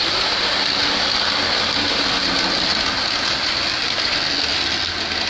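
Model train running on the layout's track: a steady whirring hiss from the wheels and motor, with many small irregular clicks.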